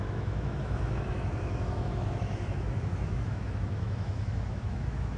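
Road traffic at a city intersection: cars driving past over a steady low rumble, with one engine's hum fading out about halfway through.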